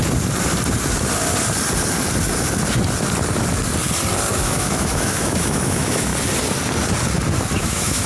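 Kawasaki Versys 650 motorcycle riding on a wet road in the rain: steady wind noise on the microphone over the running of the parallel-twin engine and the hiss of the tyres on wet tarmac.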